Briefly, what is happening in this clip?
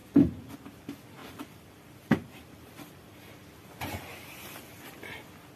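Bread dough being torn from the batch and slapped down onto a floured cloth as loaves are shaped by hand.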